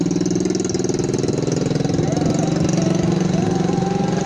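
An engine idling steadily with an even low pulse.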